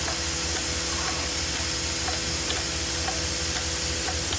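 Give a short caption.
Automatic odd-form component insertion machine running: a steady hiss and hum with a regular run of light clicks as its gripper heads work.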